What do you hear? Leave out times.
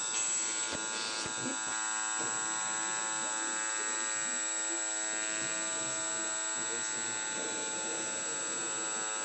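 MPCNC router cutting 2 mm craft foam, its Emax 2822 brushless motor spindle running at about 6000 rpm: a steady electric motor whine made of several tones.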